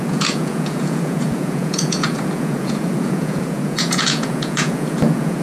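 Sharp, light clicks and taps of a hard plastic e-bike battery mount base being handled and fitted against the bike's down tube, in small clusters about one and a half and three and a half seconds in.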